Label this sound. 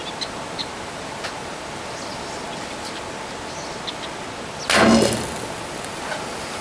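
recurve bow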